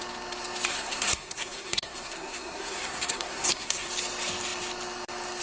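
A few faint clicks and taps of a small bolt and the ignition coil being handled by gloved hands, over a steady electrical hum.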